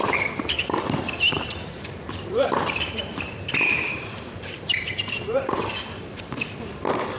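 Tennis rally on a hard court: sharp racket-on-ball strikes and ball bounces about once a second, with players grunting on some of their shots.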